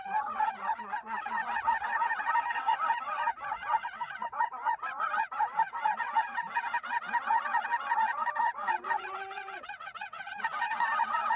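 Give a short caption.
A large flock of Canada geese calling overhead, a dense, continuous chorus of many overlapping honks.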